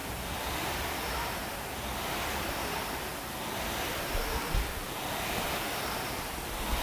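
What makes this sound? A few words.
rowing machine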